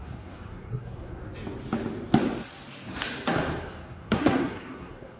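Handling noises: a few short rustles and knocks, the sharpest about two seconds in, as a plastic remote control and the packing around a boxed air-conditioner indoor unit are handled.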